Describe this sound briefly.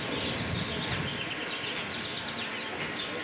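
Many small birds chirping continuously, a steady stream of short, quick calls over a low background rumble.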